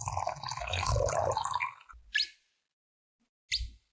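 Silicone spatula stirring instant coffee, sugar and hot milk in a glass mug, with soft swishing and liquid sloshing for about two seconds. Then two short clicks, the second a little over a second after the first.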